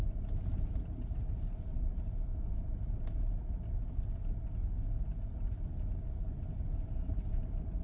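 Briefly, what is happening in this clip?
SsangYong Rexton Sports Khan pickup running slowly.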